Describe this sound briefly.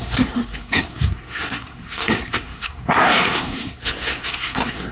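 Gloved hands rubbing and pushing on Palisade interlocking wall tiles while trying to slide a tile along, with scattered light clicks and knocks and a few longer scraping passes.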